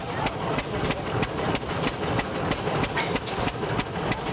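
10 hp International Harvester Model M gas engine running under load with a steady beat about four times a second, belted to a 24-inch mill grinding corn.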